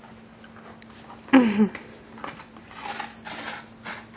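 A small Cairn terrier–Shih Tzu mix dog tugging at and chewing a cardboard Instant Breakfast box, the torn box giving several short crinkling rustles in the second half. About one and a half seconds in there is one brief loud voiced sound falling in pitch.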